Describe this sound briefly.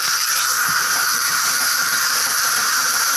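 Several Galt wind-up toy walking mechanisms running together as their clockwork springs unwind, a steady whirr.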